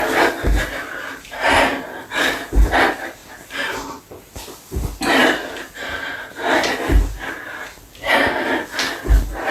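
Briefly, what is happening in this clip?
A woman breathing hard and gasping during squat jumps.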